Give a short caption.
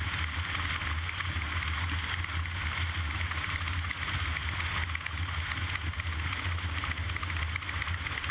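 A steady low engine drone under a constant hiss, with no change in pitch or level.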